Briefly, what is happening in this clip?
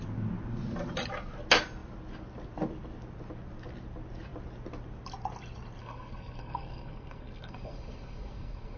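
Knife and fork clinking against dinner plates as steak is cut.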